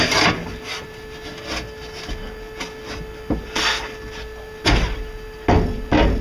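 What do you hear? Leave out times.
Steel bar clamp and sheet-metal tube knocking and scraping against each other and the wooden workbench as the clamp is fitted around the tube.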